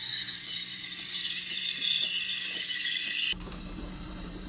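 Espresso machine frothing milk in a mug with its steam wand: a hiss with a few faint clicks, then, changing abruptly about three-quarters of the way through, a steady low hum.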